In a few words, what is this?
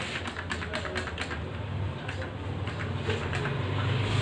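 spray bottle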